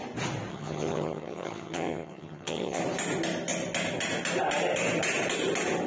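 Hammer striking at the concrete wall while metal furring is fixed up near the ceiling: a steady run of quick, sharp blows, about four a second, starting about two and a half seconds in.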